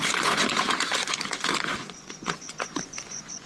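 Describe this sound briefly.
Plastic bag of salad leaves crinkling and rustling as leaves are pulled out and laid on burgers, in two bouts.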